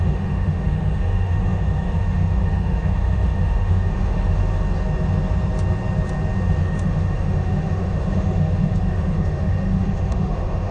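Bombardier CS100 jetliner on its takeoff roll: its Pratt & Whitney PW1500G geared turbofans run steadily at takeoff thrust, with steady whining tones over a heavy low rumble from the wheels on the runway.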